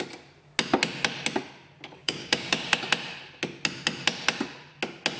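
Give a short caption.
Hammer rapidly tapping a steel punch, metal on metal, in quick runs of strikes with short pauses between, driving out the pinned brake-hose retaining clip at the front strut bracket of a VAZ 2110.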